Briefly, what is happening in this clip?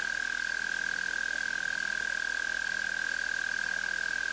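Frogs calling at night at a waterhole: a steady, unbroken high-pitched trill with a low croak repeating at an even rhythm underneath.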